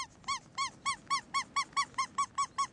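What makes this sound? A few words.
squeaky toy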